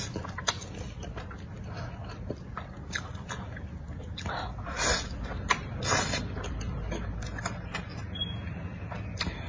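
Close-up mouth sounds of a person eating wide, flat spicy noodles: three louder slurps, each about half a second long, come near the start, around four and a half seconds in and around six seconds in, with wet chewing and small mouth clicks in between.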